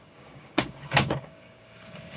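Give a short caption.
A series of about six sharp knocks and clacks.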